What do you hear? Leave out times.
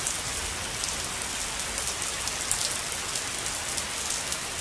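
Steady rain: an even hiss with many small, scattered drop taps.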